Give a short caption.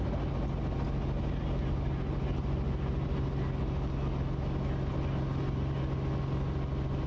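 Helicopter cabin noise heard from inside the cockpit: a loud, steady drone of engine and rotor with a strong low hum.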